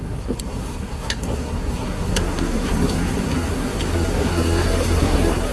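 Steady low rumble of a vehicle engine running nearby, growing louder after a couple of seconds, with a few light clinks of chopsticks and spoons against bowls.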